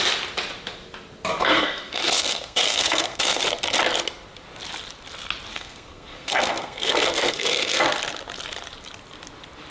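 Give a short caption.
Crinkling and rustling in irregular bursts as a pack of tahu kopong, hollow fried tofu puffs, is opened and handled.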